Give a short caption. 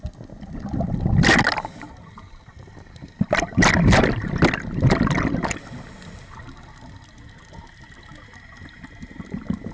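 Scuba diver breathing underwater through a regulator.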